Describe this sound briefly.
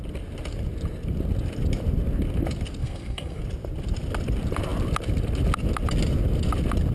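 Mountain bike riding fast down a dirt singletrack: a steady low rumble of wind on the microphone and tyres on the trail, with clattering knocks as the bike rattles over bumps.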